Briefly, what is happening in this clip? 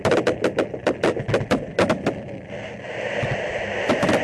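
Fireworks display.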